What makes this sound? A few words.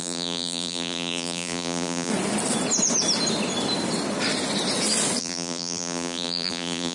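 songbird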